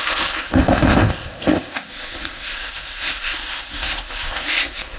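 A trigger spray bottle squirting cleaner in quick pulses onto the snowmobile's chassis, then a few knocks around a second in. After that a rag rubs and wipes faintly over the metal, stopping suddenly near the end.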